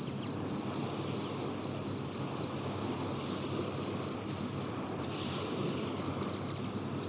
La Flotte, France - Grasshoppers
Grasshoppers singing in the pastures, with distant sound of the sea and a plane passing.